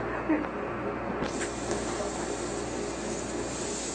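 Steady hiss of background noise with no distinct events; the top end drops out briefly in the first second and a half.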